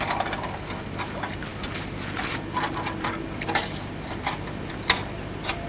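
Irregular light clicks and taps of fishing tackle being handled, a dozen or so, one sharper tap just after five seconds.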